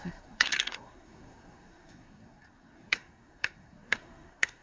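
A Trivial Pursuit pawn tapped along the board from space to space, about five sharp clicks roughly half a second apart in the second half, after a short rattle about half a second in.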